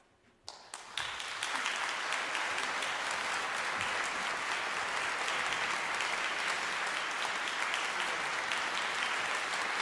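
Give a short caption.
A brief hush.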